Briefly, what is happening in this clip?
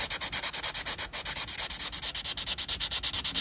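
Plastic model car body being sanded by hand with a small sanding pad: rapid back-and-forth rubbing in long runs, with brief pauses and a stretch of slower, separate strokes.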